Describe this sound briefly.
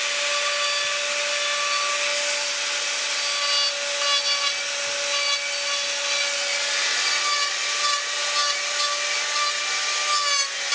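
Small handheld electric rotary carving tool whining steadily while its burr grinds and scrapes the wood.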